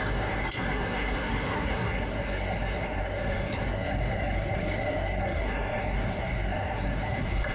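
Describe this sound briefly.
Steady motor hum from the small bead lathe's workstation.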